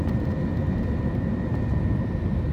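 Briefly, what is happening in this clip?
Airliner engines heard from inside the passenger cabin during takeoff: a steady, loud drone with a low rumble and a constant whine over it, easing slightly as it goes on.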